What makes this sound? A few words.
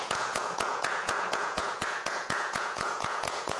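clapping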